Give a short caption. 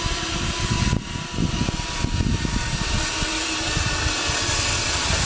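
Zip line trolley pulleys running along the steel cable, a steady humming whine carried down the line as a rider comes across. A loud, gusty low rumble of wind on the microphone runs underneath.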